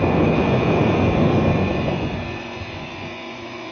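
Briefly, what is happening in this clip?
Two outdoor air-conditioner condensers, one a Carrier Weathershield with a Bristol reciprocating compressor, running together with a steady hum of compressors and fans.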